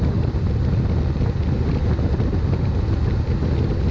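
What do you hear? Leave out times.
Gas turbine (turboshaft) engine of a street rail running under way: a continuous high whine over a heavy low rumble.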